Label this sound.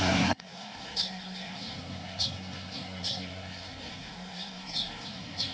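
combine harvester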